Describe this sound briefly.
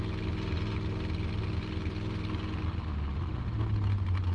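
350 small-block Chevy V8 with a Comp Cams Thumpr cam.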